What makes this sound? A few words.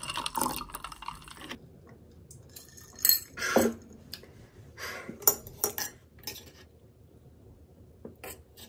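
tableware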